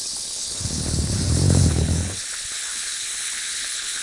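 Steady faint hiss of a binaural voice recording. A low, muffled rumble starts about a second in and lasts about a second and a half.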